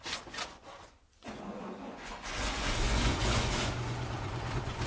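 Vintage REO fire truck's engine being cranked and catching about one and a half seconds in, then settling into a steady idle.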